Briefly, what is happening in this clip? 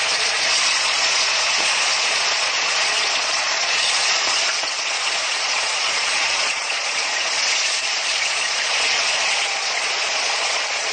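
Marinated bone-in chicken pieces deep-frying in hot oil: a loud, steady sizzle.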